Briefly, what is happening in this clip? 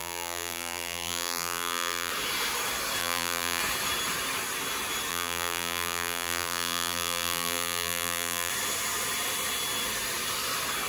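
Handheld hair dryer blowing on hair.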